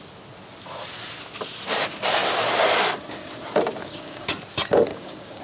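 A plastic engine-oil jug being shifted across the bench and lifted by hand: a scraping rustle, then a few sharp knocks, the loudest near the end.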